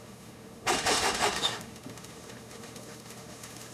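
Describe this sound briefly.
Egg and chickpea curry simmering in a pan on the stove, a soft steady bubbling.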